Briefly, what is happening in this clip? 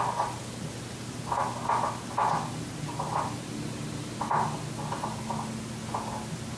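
Irregular clusters of quick, light knocks or taps, coming in short bursts with pauses between.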